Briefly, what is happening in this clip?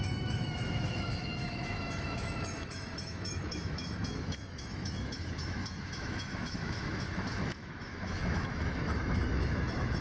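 A diesel-hauled container freight train passes a level crossing.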